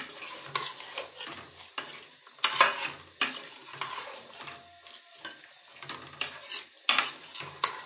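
Metal spoon stirring chopped raw turnips through hot masala in an aluminium pressure-cooker pot, with irregular scrapes and knocks against the pot and sizzling underneath.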